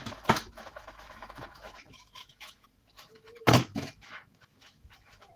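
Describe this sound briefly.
Metal cutlery clinking and knocking against a stainless steel sink as spoons and knives are scrubbed by hand, with a few short spells of splashing water.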